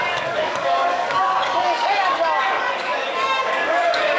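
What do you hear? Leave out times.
Live basketball game sound in a gymnasium: a crowd of spectators talking and shouting over each other, with a basketball bouncing on the hardwood court.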